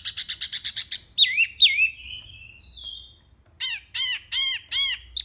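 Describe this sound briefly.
Caged wambi songbird singing loud, clear, varied phrases of rapid chirps, trills and slurred whistles.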